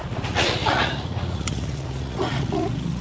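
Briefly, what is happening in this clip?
Repeated knocks, bumps and rustling as someone climbs up into a ceiling space.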